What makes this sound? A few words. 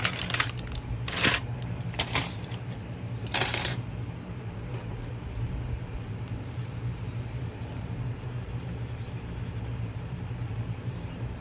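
colored pencil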